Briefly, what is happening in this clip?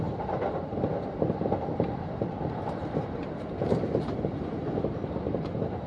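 JR Saikyo Line commuter train running, heard from inside the front car: steady noise of wheels on rail with a few sharp clicks.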